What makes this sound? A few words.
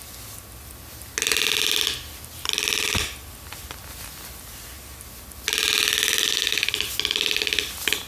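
toucan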